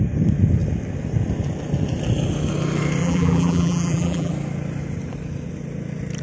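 Motorcycle engine running on the move, with wind buffeting the microphone in the first second. A steady engine drone swells about three seconds in and then fades again.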